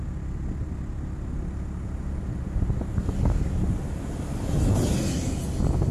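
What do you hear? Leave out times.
A vehicle's engine running steadily while driving along a road, with road noise. Other traffic passes now and then.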